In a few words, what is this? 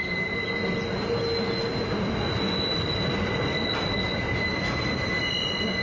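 train wheels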